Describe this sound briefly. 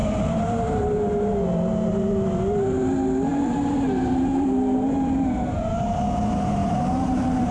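Racing quadcopter's four brushless motors (Rcinpower GTS-V2 1860KV) and propellers whining in flight, several pitches wandering up and down with the throttle, over a rush of wind, as picked up by the camera on the drone itself.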